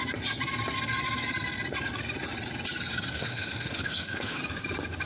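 Small electric motor of a radio-controlled model car whining steadily as the car drives along, with faint footsteps on pavement about once a second.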